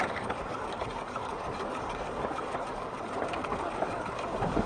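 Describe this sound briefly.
Exmoor Steam Railway-built 12¼-inch gauge steam locomotive hauling four coaches, working hard with a rapid, even beat of exhaust chuffs as it runs onto a 1 in 50 climb.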